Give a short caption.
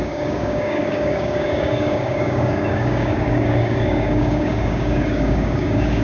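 Steady outdoor background noise: a low rumble with a faint steady hum running through it.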